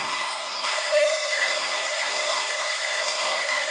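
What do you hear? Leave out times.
Band saw running with a steady whine, its blade cutting through a steel knife blank. The sound cuts off and restarts abruptly several times.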